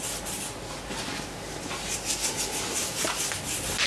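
Salt sprinkled by hand onto raw beef liver strips on a wooden board: a faint, light patter of grains, with one sharp click about three and a half seconds in.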